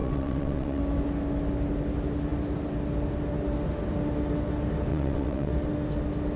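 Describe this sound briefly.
Volvo B7TL bus heard from inside the saloon while under way: the engine drones and the cooling fan gives a loud, steady whine.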